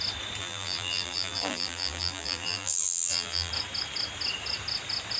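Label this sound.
cricket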